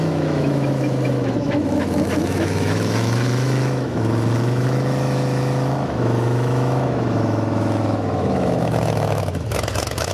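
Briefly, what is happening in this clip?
Off-road competition truck's engine revving hard, its pitch rising and falling again and again as the throttle is worked on and off.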